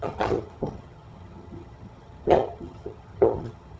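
A cat scuffling at a cardboard box on wooden floorboards while pouncing at a wand toy: four short scuffles and knocks, the loudest about two seconds in and again a second later.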